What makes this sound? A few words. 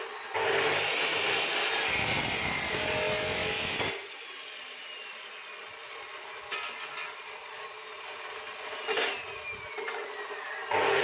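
chop saw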